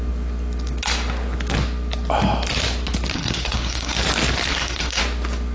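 Paper pull-tab seal strip on an iPhone 12 Pro box being torn away, a crisp crackling tear lasting about three seconds. A single sharp snap comes about a second in, as the tab is first pulled.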